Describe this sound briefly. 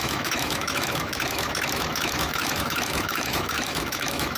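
Outsole stitching machine running, its needle and shuttle working a rapid, even stream of lockstitches through a rubber outsole and leather midsole.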